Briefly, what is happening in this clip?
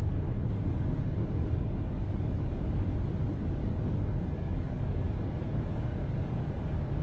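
Steady cockpit noise of an airliner on approach with the landing gear down: a deep, even rumble of airflow and engines.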